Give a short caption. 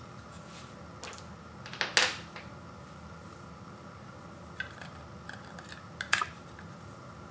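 Sharp clicks and clacks of hard plastic and metal as a remote control's battery cover and batteries are handled and the batteries are pushed into the battery compartment. About five scattered knocks over a steady background hiss.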